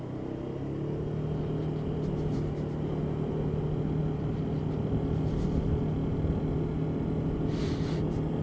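Honda Dio scooter's engine picking up speed after a corner, then running at a steady pitch while riding, easing off near the end. A brief hiss about seven and a half seconds in.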